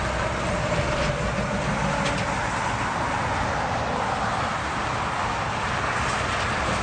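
Heavy diesel traffic passing close on a highway: a semi-truck hauling a tarped double trailer goes by with engine and tyre noise, then a coach bus approaches. The sound stays steady and loud, with a slight downward slide in pitch early on as the truck passes.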